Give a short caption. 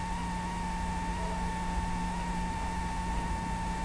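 A steady high-pitched electrical whine just under 1 kHz, wavering slightly, over a low hum and faint hiss.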